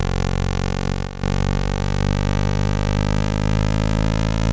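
Radar altimeter echoes from the Huygens probe descending to Titan, turned into audio: a dense, buzzing hum of many evenly spaced tones that slowly rises in pitch, with a brief dropout about a second in. The rising echo signal tracks the probe's falling altitude above Titan's surface.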